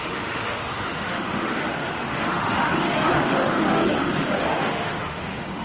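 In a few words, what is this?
jet aircraft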